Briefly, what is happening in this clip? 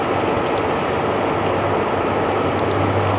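Marinated chicken pieces sizzling steadily in hot oil in a non-stick frying pan.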